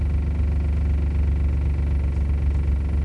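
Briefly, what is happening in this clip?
A buggy's engine idling steadily: an even, low rumble with no change in speed.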